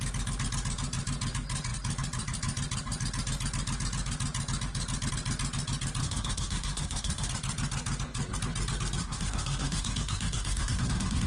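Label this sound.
motorcycle engine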